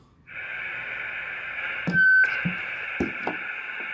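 Royce I-600 23-channel CB radio's speaker hissing with static as it picks up a transmission from a nearby handheld. About two seconds in a short, loud, high squeal cuts in: feedback between the handheld's microphone and the CB's speaker, held too close. A few light clicks follow.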